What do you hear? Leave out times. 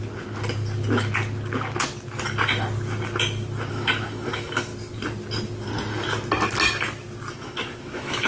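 Close-miked chewing of a mouthful of steak: a run of wet mouth clicks and smacks over a low steady hum.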